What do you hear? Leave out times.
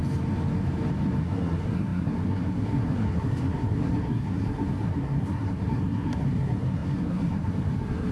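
Cabin noise inside an Airbus A350-900 taxiing: a steady low rumble from the Rolls-Royce Trent XWB engines at taxi power, the air conditioning and the rolling gear, with a constant hum over it.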